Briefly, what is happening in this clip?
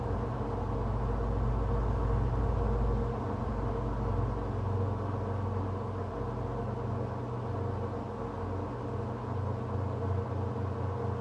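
Steady mechanical hum made of several steady tones over a low background noise.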